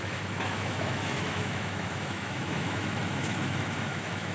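Steady low background hum, with a faint click about half a second in and another about three and a half seconds in.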